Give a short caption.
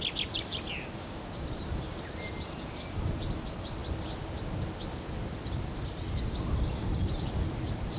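Small birds chirping.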